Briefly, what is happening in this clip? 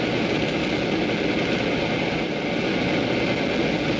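Model trains running on plastic-roadbed sectional track: a steady rolling rattle of wheels on rails with the hum of the motors.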